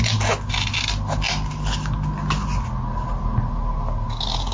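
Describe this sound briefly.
Scissors snipping through stiff card, trimming around the edge of a paper disc: a series of short, crisp snips at uneven intervals.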